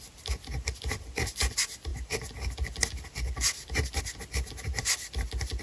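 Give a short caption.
A pen writing Chinese characters on lined paper, close-miked: quick, irregular scratching strokes, each with a soft low knock of the tip against the paper.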